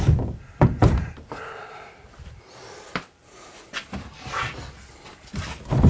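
Wooden pre-hung door unit knocking and bumping against the wooden studs as it is pushed into a rough opening, with scuffing between several separate thuds and the heaviest thud near the end. The unit catches on the framing of a rough opening that is not the same width from top to bottom.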